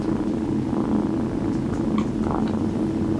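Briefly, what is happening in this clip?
A British Shorthair cat purring faintly and steadily.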